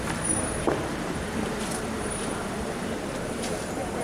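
A car's engine running at low speed as it rolls up and stops, a steady low rumble. A single sharp click or knock about a second in.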